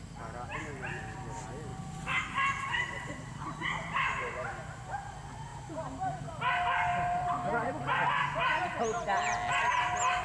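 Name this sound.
dog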